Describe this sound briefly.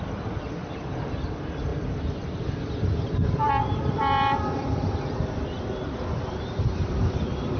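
Horn of an approaching WDP4 diesel locomotive.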